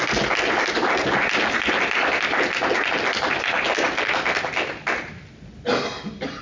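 Audience applauding for about five seconds, a dense patter of hand claps that dies away quickly.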